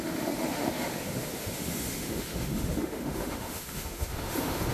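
Wind rushing and buffeting over a phone's microphone while skiing downhill, a steady low rumbling noise.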